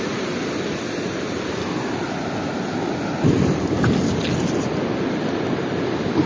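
Shallow surf washing up and back over a sandy beach: a steady rush of water, with a louder surge about three and a half seconds in.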